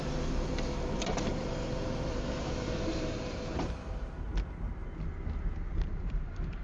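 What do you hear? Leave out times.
Car driving slowly on a rough concrete road, heard from inside the cabin: steady engine and road rumble.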